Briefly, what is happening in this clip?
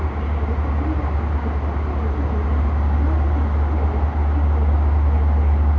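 LA Metro E Line light-rail train running between stations, heard from inside the car: a loud, steady low rumble of wheels on rail and traction motors.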